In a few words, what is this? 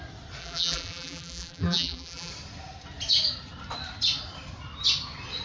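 bird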